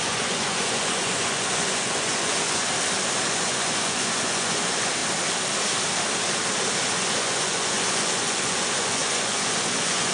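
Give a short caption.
South Platte River in flood, fast, high brown water rushing and breaking over whitewater rapids in a steady, loud, unbroken roar of water.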